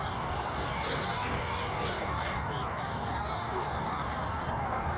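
Steady background rush with faint bird chirps scattered through it.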